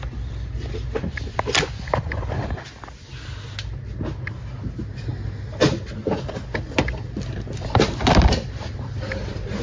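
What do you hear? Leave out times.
Irregular clicks and knocks from a plastic shopping basket being carried and handled, its handles clattering against the rim.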